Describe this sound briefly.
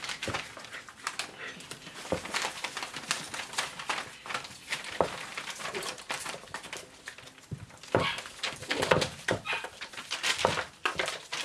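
Five-week-old Shetland sheepdog puppies playing: paper rustling and small claws scrabbling under their feet, with a few brief puppy squeaks and whimpers.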